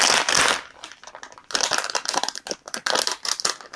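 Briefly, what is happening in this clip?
Plastic packaging crinkling as it is handled and pulled open, in four long spells of crackling with short pauses between them.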